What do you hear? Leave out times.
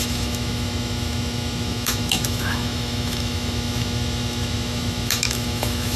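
Small hand snippers clipping sprigs of artificial greenery.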